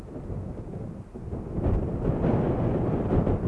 Bahia Inutil, Magallanes y la Antártica Chilena, Chile - storm log - erratic boulder train useless bay
erratic boulder field at useless bay, wind 48 km/h, ZOOM F1, XYH-6 cap under hood
Inútil Bay (Spanish: Bahía Inútil) or Useless Bay - The bay was thus named in 1827 by Captain Phillip Parker King, because it afforded "neither anchorage nor shelter, nor any other advantage for the navigator"
Erratic boulder trains (EBTs) are glacial geomorphological results and reveal former ice flow trajectories.